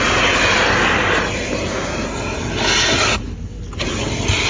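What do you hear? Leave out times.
Vacuum cleaner running with its hose nozzle dragged and pressed over car carpet: a rough rubbing, rasping noise that rises and falls as the nozzle moves.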